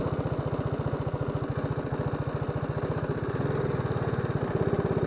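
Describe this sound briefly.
TVS Apache RR 310's single-cylinder engine running at low revs with a steady rapid pulse as the bike is ridden slowly over a rough dirt track.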